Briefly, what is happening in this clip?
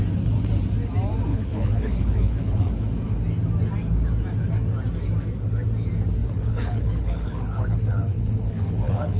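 Steady low rumble and hum of a train running, heard from inside the passenger carriage, with passengers talking over it.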